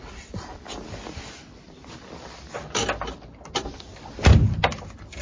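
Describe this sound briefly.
Boot lid of a VAZ-2107 being shut: a few light knocks.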